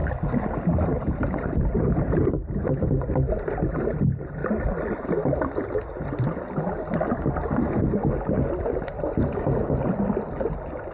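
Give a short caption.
Muffled water noise, an uneven rushing and sloshing, picked up by an underwater camera as it moves through the water.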